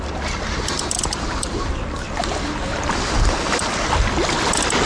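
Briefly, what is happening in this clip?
Spinning reel clicking and ratcheting in irregular bursts under the load of a hooked crevalle jack being fought on the line.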